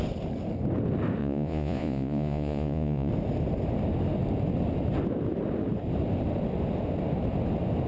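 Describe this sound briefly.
Wind buffeting a GoPro action camera's microphone during a fast ski run down a groomed piste, a loud, steady rush.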